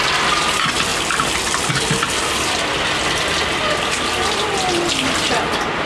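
Tap water running steadily into a sink, splashing as a utensil is rinsed under it.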